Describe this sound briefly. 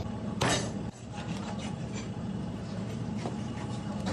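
A large chef's knife chopping crosswise through a big fish and its backbone onto a plastic cutting board. It gives about five sharp chops spread through the span, over a steady low drone.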